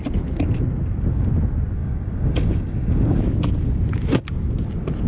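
Clicks and knocks of fish and a cloth being handled in a small plastic cooler, with a sharper plastic knock about four seconds in, under a steady low rumble.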